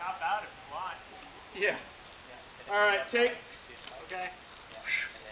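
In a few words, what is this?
voices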